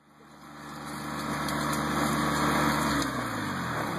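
Small tractor engine running as it pulls a drag harrow over dry vineyard soil. It fades in over the first second, and its pitch drops a little past three seconds in as it slows, then settles steadily at the lower speed.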